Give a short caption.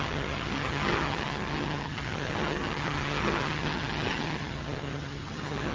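Waves washing onto a beach, the surf swelling and easing, with wind rumbling on the microphone.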